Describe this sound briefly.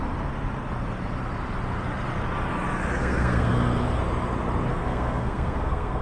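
Street traffic: a steady road hum.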